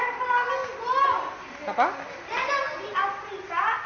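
Children's high-pitched voices talking and calling out, with no words clear enough to follow, and one quick rising call about two seconds in.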